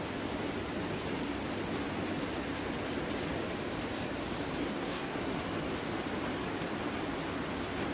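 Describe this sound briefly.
Steady rain falling on a wet paved alley.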